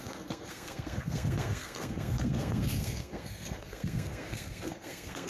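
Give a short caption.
Footsteps crunching and swishing through tall dry grass, irregular.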